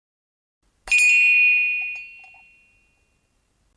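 A single bright bell-like ding about a second in, ringing out and fading away over about a second and a half.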